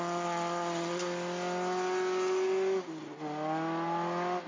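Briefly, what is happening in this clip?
Rally cars passing one after another on a gravel stage, their engines revving hard and falling away with each lift and gear change.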